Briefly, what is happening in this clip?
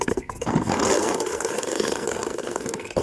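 Plastic salad spinner running, its unbalanced basket whirring and rattling inside the bowl, heard in several short takes cut together.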